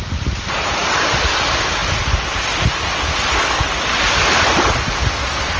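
Small waves breaking and washing up the sand at the shoreline, the surf coming in under a second in and swelling a couple of times. Gusty wind buffets the microphone throughout.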